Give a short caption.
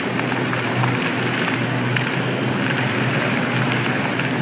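Indoor airport fountain running: water jets splashing into the pool, a steady spattering hiss with scattered drop splashes.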